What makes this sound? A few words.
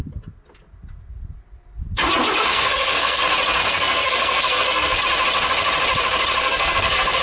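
engine starter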